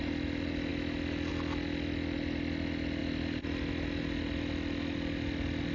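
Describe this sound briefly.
A steady engine drone holding one pitch, like a motor idling, with two faint clicks.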